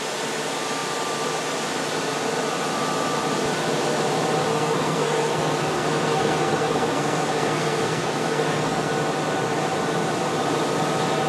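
Mazak VTC-250D/50 CNC vertical machining center milling a part with a small end mill: steady spindle and cutting noise, a few faint steady whining tones over an even hiss.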